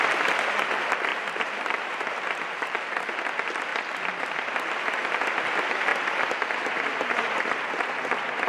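Large audience applauding: dense, steady clapping, loudest at the start.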